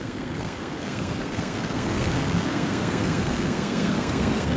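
Wind rushing over the onboard camera microphone of a SkyHunter FPV plane in flight: a loud, even rush that builds over the first two seconds, then holds steady.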